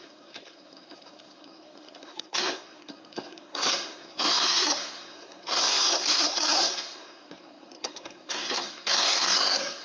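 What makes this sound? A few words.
cordless drill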